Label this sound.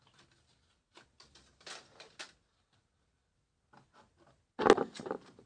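card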